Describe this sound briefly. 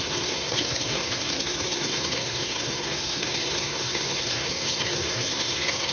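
Old Magic Chef top-load washer agitating: the agitator churns and splashes water in the tub over a steady motor hum. Three sharp clicks or knocks come through, near a quarter.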